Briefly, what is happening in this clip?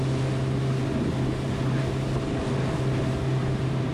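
Small motorboat running at speed, its engine a steady drone under the rush and splash of spray thrown up from the hull.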